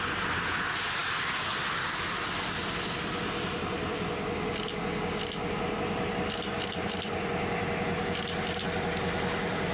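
Diesel locomotive running slowly past, a steady engine hum, with a few short metallic jingles about halfway through.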